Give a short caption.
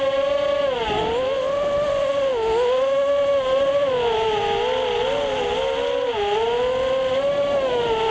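FPV quadcopter's brushless motors and propellers whining as it flies, heard from its onboard camera. The pitch dips and climbs back many times as the throttle is cut and pushed through turns.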